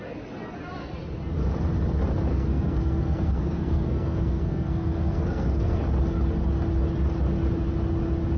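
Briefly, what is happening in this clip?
Mark VI monorail train in motion, heard from inside the car: a loud, steady low rumble with a constant hum.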